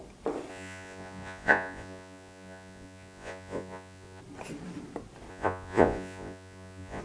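Scattered light wooden clicks and knocks as the sliding wooden sticks of a secret puzzle box are pushed in and out, the sharpest about one and a half seconds in and two more close together near the end.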